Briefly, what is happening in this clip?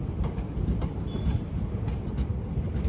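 Express train's passenger coaches running past at speed close by.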